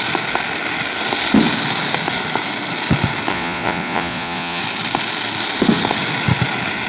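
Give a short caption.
Fireworks display.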